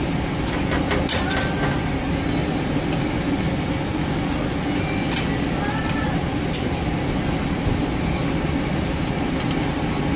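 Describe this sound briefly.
Metal canning lids and screw bands clinking against glass jars as they are set on and screwed down: a scattering of sharp, separate clicks over a steady low hum.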